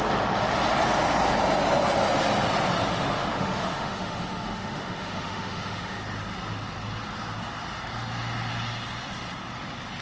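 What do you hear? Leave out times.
Two Scania tractor units and cars driving past on a wet road.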